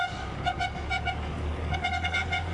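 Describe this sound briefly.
Road traffic.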